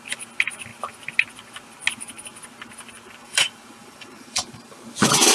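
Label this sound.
computer clicks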